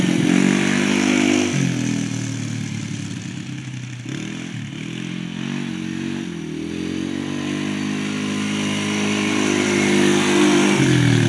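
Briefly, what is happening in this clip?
Polaris Sportsman 90 youth ATV's engine running as it is ridden around, its pitch rising and falling again and again with the throttle.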